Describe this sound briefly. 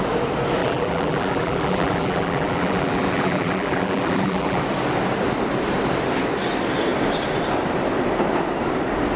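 R142 subway train pulling out of the platform and gathering speed.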